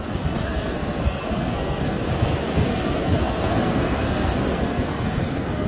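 Ocean surf breaking on a sandy beach, with wind buffeting the microphone.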